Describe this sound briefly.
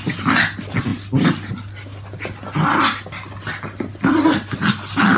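Small dogs, Yorkshire terriers and a Maltese, growling in rough play.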